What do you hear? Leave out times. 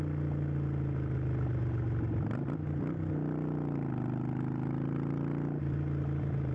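Harley-Davidson Forty-Eight's air-cooled 1200 cc V-twin running through a Vance & Hines aftermarket exhaust while the bike is ridden. The engine note climbs and drops several times as the throttle opens and closes, with steadier cruising stretches in between.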